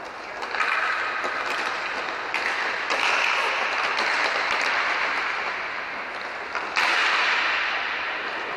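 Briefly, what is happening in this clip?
Inline hockey play: sharp cracks of sticks striking the puck and the puck slamming into the rink boards, about a dozen at uneven intervals.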